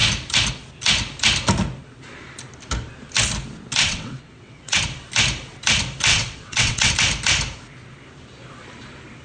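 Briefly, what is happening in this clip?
1964 Olympia De Luxe manual portable typewriter being typed one-handed: sharp single keystrokes in slow, uneven runs with pauses between them.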